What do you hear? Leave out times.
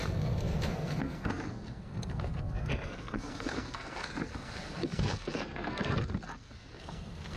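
Dry palm fronds rustling and crackling as they are handled and pushed against close to the camera, over a steady low rumble.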